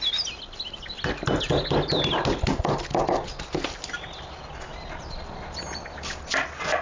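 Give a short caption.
Food being prepared by hand: irregular clicks and knocks of utensils and produce, with several bouts of rapid, even knocking, and birds chirping in the background.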